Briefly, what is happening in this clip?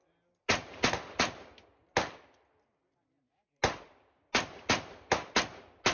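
Gunshots: about a dozen sharp reports at an uneven pace, some single and some in quick strings of three to six, each trailing off briefly.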